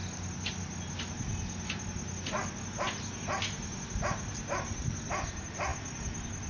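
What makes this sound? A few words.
dog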